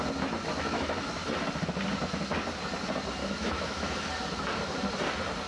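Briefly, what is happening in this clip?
BR Standard Class 9F steam locomotive working hard as it hauls a train of passenger coaches past and away.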